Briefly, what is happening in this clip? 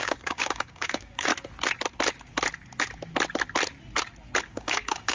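A small group clapping hands.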